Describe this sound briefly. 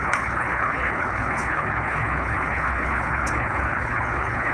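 Steady background hiss and low hum, with a few faint, short clicks of a metal spoon against a plate as a man eats.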